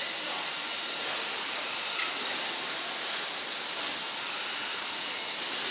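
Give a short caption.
Steady mechanical din of automatic feed-bagging machines and conveyors running in a factory hall, with a few faint clicks and knocks.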